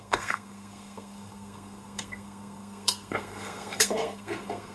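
Scattered light clicks and taps of small hand tools and wire being handled at a workbench, a few times a second or more apart, over a faint steady low hum.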